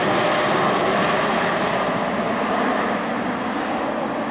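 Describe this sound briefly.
Boeing 747-8 freighter's four GEnx turbofans at takeoff power as the jet climbs away, a loud, steady jet engine noise that slowly dulls and eases a little as the aircraft recedes.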